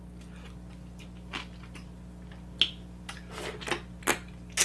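Wet sucking and smacking of the mouth as passion fruit pulp is slurped from its cut half shell: short smacks and clicks, a few at first and coming thicker toward the end.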